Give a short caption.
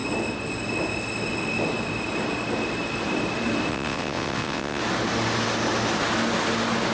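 An R160 New York City subway train departing slowly along the platform, its wheels and running gear rumbling steadily.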